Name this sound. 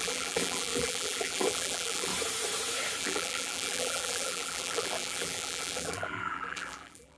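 water tap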